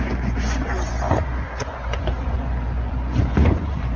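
Boat sun-pad hatch being handled: faint handling noise, then one loud thump a little over three and a half seconds in.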